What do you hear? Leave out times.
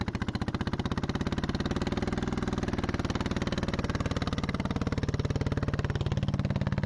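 Single-cylinder diesel engine of a two-wheel walking tractor pulling a cart, chugging loudly and steadily as it labours up a rutted dirt track, belching black smoke under heavy load.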